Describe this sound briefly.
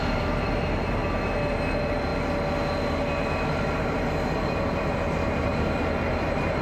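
Two diesel-electric freight locomotives, a G class and an 81 class, pulling a loaded grain train away from a standstill, their engines running steadily under load.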